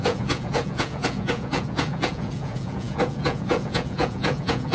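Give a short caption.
A 1950 power hammer pounding a red-hot steel billet for a 10 kg sledgehammer head.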